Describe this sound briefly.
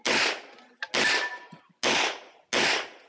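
Semi-automatic pistol fired in rapid pairs, about a dozen shots.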